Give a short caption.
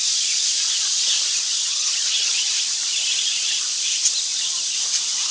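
Many small birds chirping in a dense, continuous chorus over a steady high-pitched hiss.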